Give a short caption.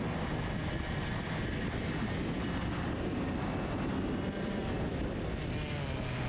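Single-cylinder two-stroke IAME kart engine heard onboard under racing load.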